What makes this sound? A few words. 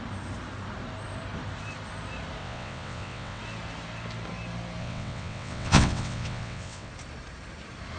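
car engine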